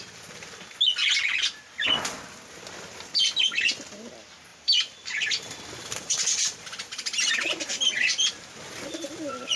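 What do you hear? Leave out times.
A flock of budgerigars chirping and chattering in many short bursts, with wings flapping as birds flutter about the cage.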